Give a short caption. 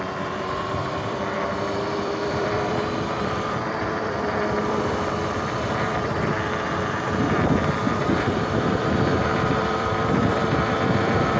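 Sur-Ron Light Bee X electric dirt bike's motor whining as the bike accelerates.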